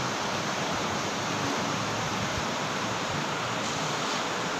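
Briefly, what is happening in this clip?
Heavy typhoon rain pouring steadily, a dense even hiss.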